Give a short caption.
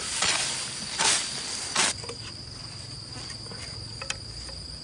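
Footsteps of a barefoot person walking through grass.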